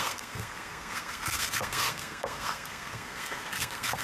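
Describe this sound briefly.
Kitchen knife slicing a bell pepper into rings on a wooden cutting board: sharp knocks of the blade on the board in short runs of cuts, with pauses between them.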